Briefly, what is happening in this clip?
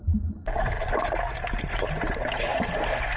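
Muffled underwater gurgling and splashing in a swimming pool as a dog dives.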